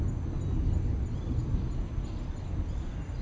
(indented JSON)
{
  "title": "和美山步道, Xindian Dist., New Taipei City - In the woods",
  "date": "2015-07-28 15:27:00",
  "description": "In the woods, Sound of thunder, traffic sound",
  "latitude": "24.96",
  "longitude": "121.53",
  "altitude": "32",
  "timezone": "Asia/Taipei"
}